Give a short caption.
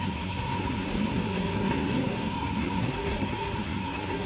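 Motorcycle engine running at road speed.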